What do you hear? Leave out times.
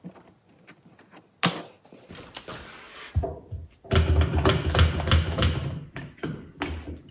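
Hands pressing and tapping wooden guide strips down onto a board with double-sided tape.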